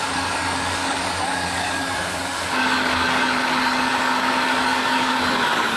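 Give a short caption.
Volvo tanker truck's diesel engine working hard as it pulls through deep mud, under a steady hiss.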